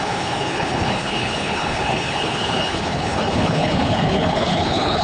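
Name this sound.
jet engine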